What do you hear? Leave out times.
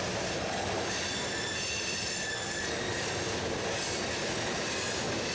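Loaded coal hopper cars of a CSX freight train rolling past, a steady heavy rumble of wheels on rail with high-pitched wheel squeal that comes and goes.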